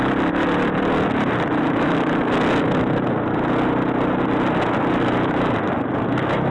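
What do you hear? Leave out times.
Motorcycle engine running hard, close up, its pitch rising and falling with the throttle, with frequent short knocks over it.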